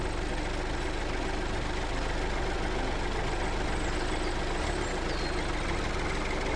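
Truck engine running steadily, a constant low rumble without revving.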